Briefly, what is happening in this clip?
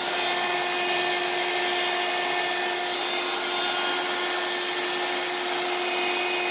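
Dirt Devil 4-amp hand vacuum running steadily, a motor whine over rushing air, as its narrow crevice nozzle sucks dust from under the keys of an organ manual.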